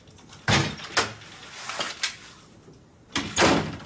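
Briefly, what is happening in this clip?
A wooden apartment front door being opened and shut: a series of sharp clicks and knocks from the lock, handle and door.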